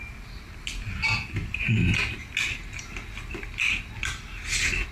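Eating with the fingers: scattered small clicks and snaps of mussel and clam shells being pulled open by hand, mixed with mouth sounds of chewing, with one fuller knock about two seconds in.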